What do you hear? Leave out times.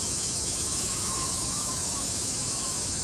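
Cicadas buzzing in a steady, high-pitched chorus.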